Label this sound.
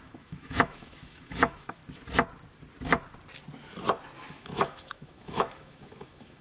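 knife chopping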